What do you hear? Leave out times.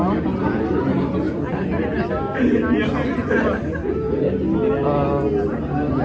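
Chatter: several people talking at once, overlapping conversations in a room, with no other sound standing out.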